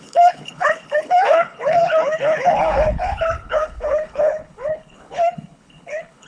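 Rabbit hounds baying in a rapid string of short, overlapping yips and barks, thickest in the middle, the way a pack gives tongue while running a rabbit's track.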